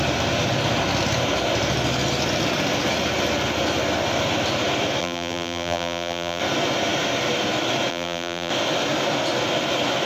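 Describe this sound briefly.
Gas burner flame burning steadily under a submersible pump motor rotor to heat it, a loud, even rushing hiss that does not change.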